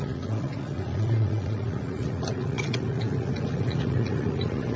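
Safari vehicle's engine running steadily while driving, heard from inside the cab, a low hum that swells about a second in, with faint light ticking over it.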